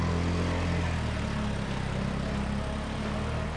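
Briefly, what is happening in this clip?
Floodwater sloshing and splashing as a motor scooter rides through it, its small engine running steadily under the rush of water.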